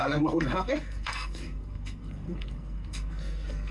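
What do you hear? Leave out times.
Spoons and forks clinking and scraping against plates and bowls as several people eat, a scatter of short sharp clinks.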